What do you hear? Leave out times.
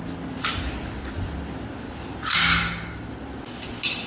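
Steel parts of a light machine gun's action being handled and fitted together: the bolt and recoil-spring assembly slid into the receiver, with scattered metallic clicks and clinks.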